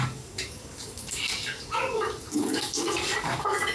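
Mostly near silence, broken by faint small knocks and drips at a bathroom washbasin; near the end the basin tap is opened to a thin stream of water.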